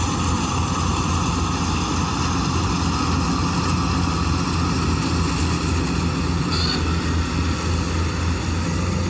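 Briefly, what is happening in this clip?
Kubota DC-95 combine harvester working through ripe rice, its diesel engine and threshing machinery running at a steady, constant low hum.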